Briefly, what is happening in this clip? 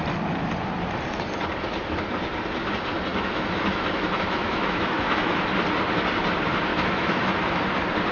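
A rake of Hornby OO gauge HAA hopper wagons running along model track.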